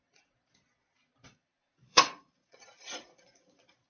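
Trading cards and a wrapped card pack being handled: a sharp tap about two seconds in, then a brief crinkly rustle of the pack's wrapper.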